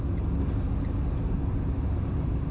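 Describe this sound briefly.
Car cabin noise while driving at speed: a steady low rumble of road and engine, with a faint steady hum running through it.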